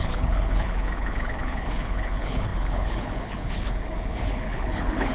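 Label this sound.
footsteps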